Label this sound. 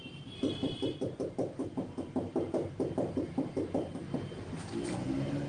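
marker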